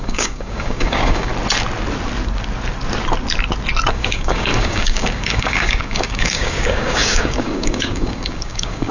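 Wet sucking, slurping and chewing as sea snail meat is sucked out of the shells, with many short sharp clicks and smacks.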